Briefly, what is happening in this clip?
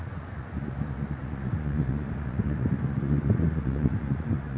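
Rumble of a rubber-tyred Montreal metro train moving through the station, with pulsing surges.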